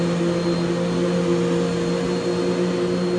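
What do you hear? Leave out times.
Bissell CleanView OnePass 9595A multi-cyclonic upright vacuum running on carpet, with a steady motor whine.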